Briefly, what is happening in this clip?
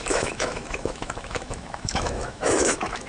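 Close-miked mouth sounds of a person eating wide glass noodles from a spicy mini hot pot: about five loud, drawn-out slurps, with chewing and wet mouth clicks between them.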